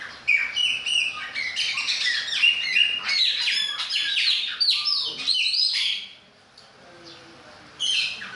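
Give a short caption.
Caged chopi blackbird (Gnorimopsar chopi) singing.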